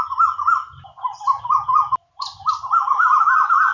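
A bird singing: three runs of fast, repeated rising-and-falling notes, broken briefly twice.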